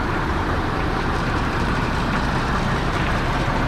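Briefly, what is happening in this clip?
MAN TGX 26.440 tractor unit's six-cylinder diesel engine idling steadily, growing a little louder as it goes.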